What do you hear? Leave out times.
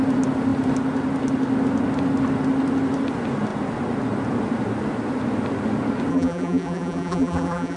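Dodge Magnum R/T's 5.7 HEMI V8 through a Flowmaster American Thunder exhaust, heard from inside the cabin with the windows down while driving in town.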